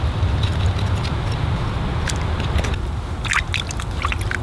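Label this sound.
water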